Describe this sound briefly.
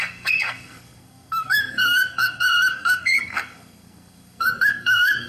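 Cockatiel singing: a series of short warbling phrases of chirpy, gliding whistles with brief pauses between them. A faint steady hum runs underneath.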